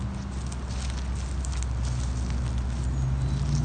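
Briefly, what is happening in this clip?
Footsteps rustling and crackling in dry fallen leaves, light irregular crunches over a low steady rumble. Faint bird chirps sound a few times in the distance.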